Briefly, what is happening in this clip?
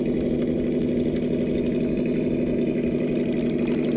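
Traxxas TRX-4 Defender RC crawler's electric motor and geared drivetrain whining steadily at a slow crawl under load as it climbs a boulder.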